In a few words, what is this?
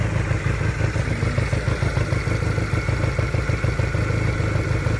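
motorcycle engine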